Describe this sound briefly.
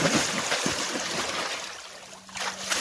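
Draft horse pawing in shallow creek water with its front hooves, a steady run of splashing.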